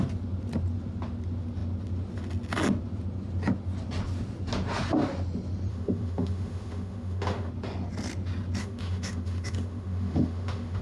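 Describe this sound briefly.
A few separate sharp clicks and knocks.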